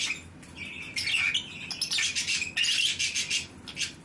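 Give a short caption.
Lovebirds chattering: rapid, high chirps and squeaks in dense runs that swell and fade, with short clicks mixed in.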